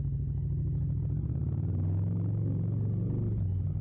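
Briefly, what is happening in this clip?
Yamaha MT-07's parallel-twin engine running at low speed.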